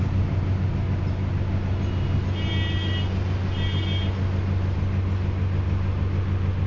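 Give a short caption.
A steady low hum.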